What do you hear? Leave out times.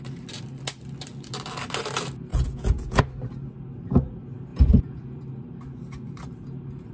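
Kitchen knife cutting bell peppers on a wooden cutting board: irregular knocks of the blade on the board.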